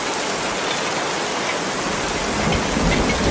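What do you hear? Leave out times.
Heavy rain falling steadily.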